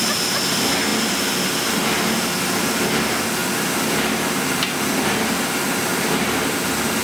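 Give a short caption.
Steady, loud din of plastic molding machines running on a factory floor.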